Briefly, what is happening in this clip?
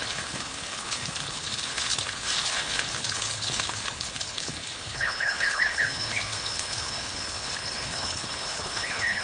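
Aromatics and oil sizzling and frying in a hot wok over a wood fire, a steady hiss with fine crackles.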